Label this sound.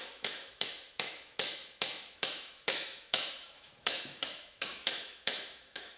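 hockey stick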